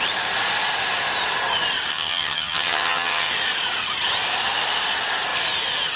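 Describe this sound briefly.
Handheld electric paddle mixer (a puttu-flour mixing machine with a long steel stirring rod) running in a large aluminium pot, churning milk and chocolate pieces. Its motor whine keeps rising and falling in pitch as the load changes.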